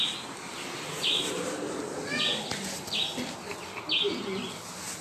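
Short high-pitched chirps repeating about once a second, with faint low sounds in between.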